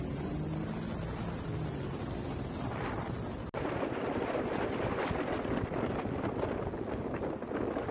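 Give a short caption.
Sea-Doo jet ski engine running at speed, its pitch rising and falling.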